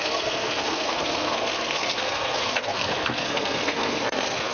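Rebar threading machine running, its rotating die head cutting a thread onto the end of a steel reinforcing bar with coolant splashing over it: a steady hissing, spattering noise with a few sharp clicks late on.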